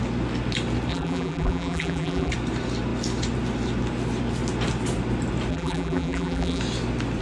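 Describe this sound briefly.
Close-up eating sounds of rice and pork curry eaten by hand: wet chewing and squishing, with many short clicks and smacks. A steady low hum runs underneath.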